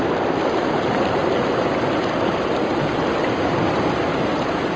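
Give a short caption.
A river flowing.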